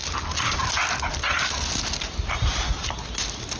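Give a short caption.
A dog's feet scuffling on loose gravel and a thick rope dragging and scraping over the stones as the dog tugs and wrestles with it: quick, irregular crunching and scraping.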